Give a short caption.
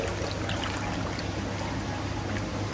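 Water trickling and splashing over a low steady hum.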